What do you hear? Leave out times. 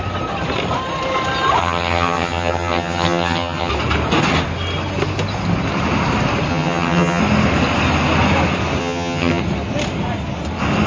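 An MSRTC Ashok Leyland ordinary bus running along the road, heard from inside: a steady diesel engine hum with road and window noise, and voices mixed in.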